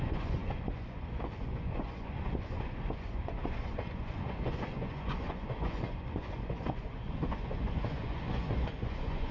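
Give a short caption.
Passenger train rolling along the track, heard from on board: a steady rumble of wheels on the rails with irregular clicking over the rail joints.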